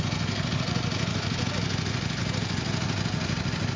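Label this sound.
motorcycle engine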